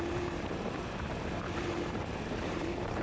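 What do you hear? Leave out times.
A vehicle's engine running at road speed, with wind rushing over the microphone.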